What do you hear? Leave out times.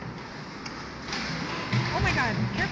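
Ice hockey game sounds in an indoor rink: steady arena noise and spectator chatter.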